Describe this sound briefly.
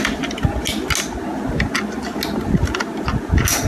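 Sharp plastic clicks and handling noise as batteries are pressed into a handheld infrared thermometer's battery compartment and its plastic battery cover is worked shut.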